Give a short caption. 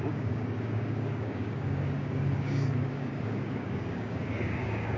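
A steady low mechanical drone, like an engine running, holds evenly with no break.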